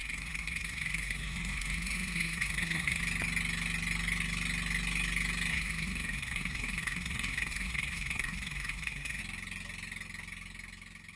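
Outrigger boat's engine running steadily under way, a low, even drone with a hiss over it, fading out near the end.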